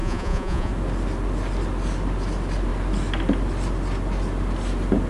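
Marker pen writing on a whiteboard, faint scratching strokes with a couple of small ticks as the tip is lifted and set down, over a steady low electrical hum.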